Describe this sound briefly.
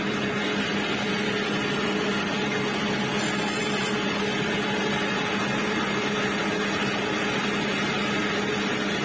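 Electric woodworking machines running with a steady motor hum, a belt sander among them, as wood strips are sanded.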